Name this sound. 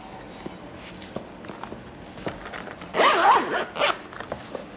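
zipper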